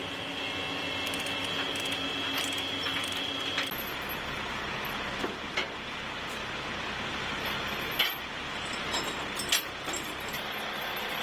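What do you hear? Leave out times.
Heavy military truck diesel engines running steadily, with scattered sharp metal clanks and rattles of tie-down chains.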